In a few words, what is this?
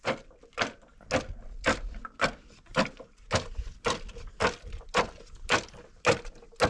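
pestle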